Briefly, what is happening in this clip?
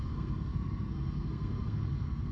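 Motorcycle engines idling and ticking over at low speed as the bikes ease forward, a steady low running sound with no revving.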